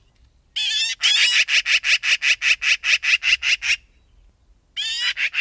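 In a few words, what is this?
magpie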